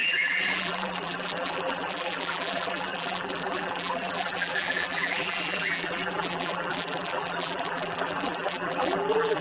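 High, rising whistled animal calls that step up in pitch at the end, three times about five to six seconds apart, over a steady hiss of forest background. A shorter, lower call comes about eight and a half seconds in.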